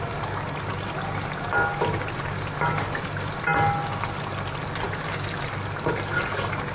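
Chicken in a yogurt and spice masala sizzling as it is fried down in a pan until the yogurt's water dries off. A spatula stirs and scrapes through it, knocking sharply against the pan twice, about two and four seconds in, each knock ringing briefly, with lighter taps in between.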